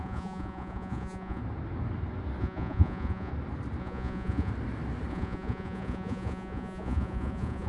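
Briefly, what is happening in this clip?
A steady two-tone warbling whine, siren-like.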